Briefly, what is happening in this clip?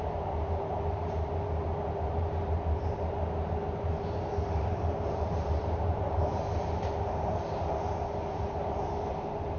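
Cabin running noise of a Kawasaki-CRRC Qingdao Sifang CT251 metro train under way: a steady rumble of wheels on track with a constant hum throughout.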